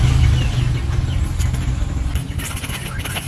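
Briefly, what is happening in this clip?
Small bristle brush spreading epoxy glue around the inside of a loudspeaker dust cap: a long run of quick scratchy brush strokes. A low rumble comes before the brushing starts.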